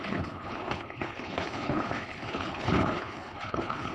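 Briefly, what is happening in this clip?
Plastic bubble wrap crinkling and crackling as it is torn open and pulled apart by hand.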